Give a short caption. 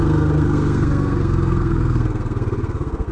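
Royal Enfield Classic 500's fuel-injected single-cylinder engine running under light throttle.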